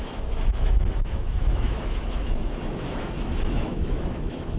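Jet airliner climbing away after takeoff: a steady low rumble of engine noise, with wind buffeting the microphone.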